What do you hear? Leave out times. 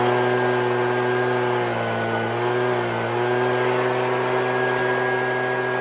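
Husqvarna handheld leaf blower's two-stroke engine pull-started off choke.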